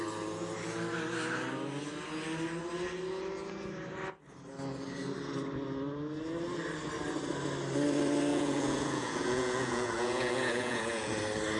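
Rotax two-stroke kart engines running on track, their pitch rising and falling as the karts accelerate out of corners and ease off. The sound cuts out for an instant a little before halfway, and it gets louder about two-thirds of the way through as a kart comes close.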